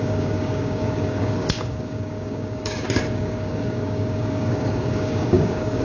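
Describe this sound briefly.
Chicken and tomato-spice sauce sizzling steadily in a cooking pot. A wooden spoon knocks against the pot several times. A steady hum runs underneath.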